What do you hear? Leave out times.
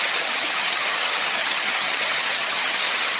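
Steady rush of river water pouring over a low concrete weir and splashing below, an even hiss with no breaks.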